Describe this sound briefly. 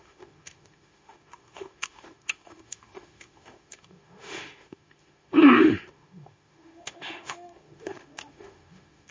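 Close-up chewing and crunching of a mouthful of rice, pork and green chilli, with many short wet smacks and clicks.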